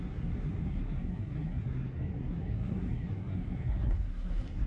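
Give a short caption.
Boeing 767 cabin noise on final approach.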